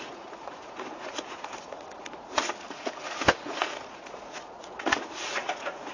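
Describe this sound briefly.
Cardboard boxes rustling and scraping as an inner box is lifted out of a shipping box, with a few sharp knocks of cardboard.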